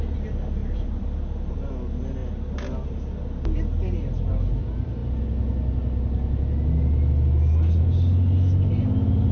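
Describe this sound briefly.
Cabin sound of a 2013 New Flyer XDE40 hybrid bus under way.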